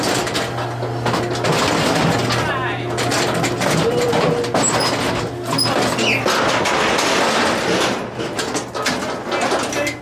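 Indistinct voices talking, over a steady low hum that stops about six and a half seconds in.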